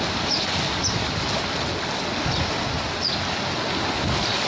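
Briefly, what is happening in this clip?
Steady outdoor noise of wind on the microphone and the sea below.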